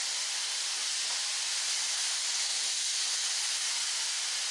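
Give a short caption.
Gravity-feed compressed-air spray gun hissing steadily as it sprays a coat of primer.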